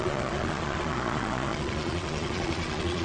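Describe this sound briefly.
Aqua Massage hydro massage bed running: a steady machine drone with a constant hum, as jets of water spray back and forth against the underside of its cover.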